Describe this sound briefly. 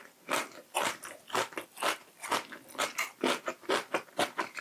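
Close-miked crunchy chewing of chonggak (ponytail radish) kimchi.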